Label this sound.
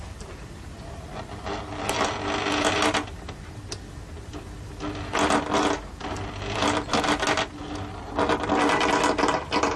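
stepper motor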